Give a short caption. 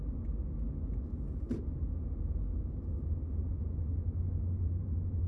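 Car cabin noise while driving slowly: a steady low rumble of engine and tyres on the road, with a few faint irregular clicks.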